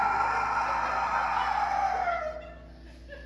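A man's long, strained, scream-like final sung note, held for about three seconds, sliding down in pitch as it trails off and stopping.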